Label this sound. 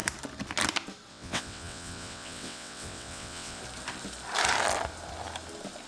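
boiling water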